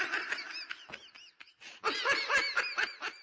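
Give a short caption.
Film-countdown transition.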